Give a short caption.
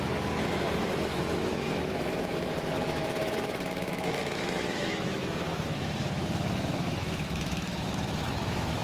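Procession of vintage motorcycles and scooters riding past slowly, many small engines running together. Individual engine pitches rise and fall as machines pass.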